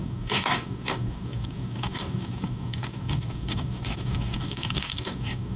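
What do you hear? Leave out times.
Half dollar coins in a partly unwrapped paper roll clicking lightly against one another as they are thumbed along the stack.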